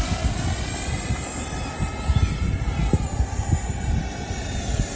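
Eachine F-18 RC jet's 50 mm electric ducted fan whining in flight, its pitch sagging slightly and then rising again near the end as the jet passes.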